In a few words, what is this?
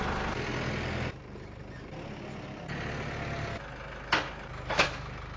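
engine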